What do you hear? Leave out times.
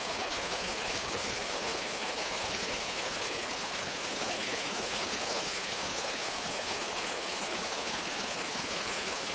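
Water pouring down a small sloping concrete weir and rushing along a channel: a steady, even rush of falling water.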